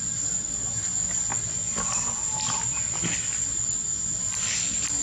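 Steady high-pitched drone of insects, with a few faint ticks and rustles of dry leaf litter under a small monkey's steps.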